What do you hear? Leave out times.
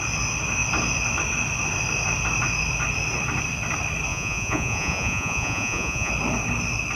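Chorus of night insects.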